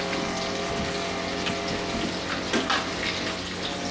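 Breaded pickerel fillets frying in a pan of oil: a steady sizzle with scattered small pops and one sharper crackle about three seconds in.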